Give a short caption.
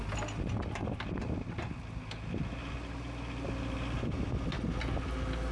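Excavator diesel engine running steadily while the steel 4-in-1 bucket scrapes mud across concrete, with scattered clanks and knocks of the bucket on the ground.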